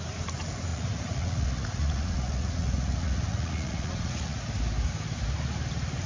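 Steady outdoor noise with an unsteady low rumble underneath and an even hiss above.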